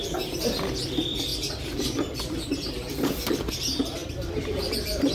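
Market birds calling around the cages: a mix of low cooing and higher chirps, with a few sharp clicks.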